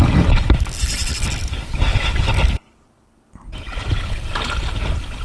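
Water sloshing around a wading angler with wind rumble on the microphone, and two sharp knocks from handling the rod and camera under half a second in. The sound drops out completely for under a second midway.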